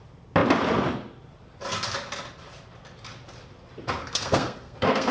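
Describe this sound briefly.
Ice fishing gear being handled and packed into a plastic sled.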